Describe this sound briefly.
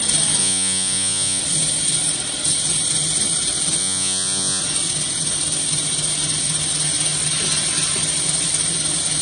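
Bandsaw ripping a thick block of wood: a steady hiss of the blade cutting through the grain over a low hum from the machine.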